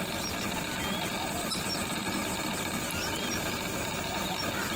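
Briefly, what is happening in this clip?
Outdoor ambience full of faint, scattered small bird chirps and twitters over a steady hiss.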